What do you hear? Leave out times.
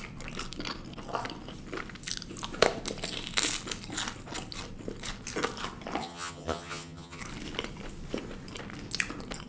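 Close-up biting and chewing of chocolate-covered marshmallow sweets with wafer bases: the chocolate shells and wafer crack and crunch under the teeth, with chewing in between. Several sharper cracks stand out.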